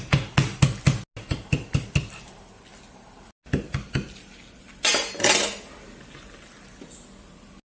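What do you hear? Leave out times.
Kitchen work sounds.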